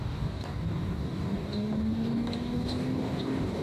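A tennis racket hits the ball on a serve with one sharp crack about half a second in. Several short high squeaks follow as play goes on, over a steady low hum that slowly rises in pitch.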